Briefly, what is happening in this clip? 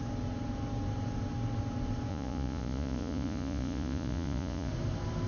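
Car engine and tyre noise heard from inside the cabin: a steady low rumble under an engine hum that slowly rises and falls in pitch several times as the car's speed changes.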